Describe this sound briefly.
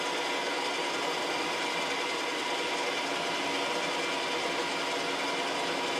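Milling machine spindle running a 3.5 mm end mill that is cutting a pocket into a 4140 steel cutter body: a steady machine whine with the noise of the cut.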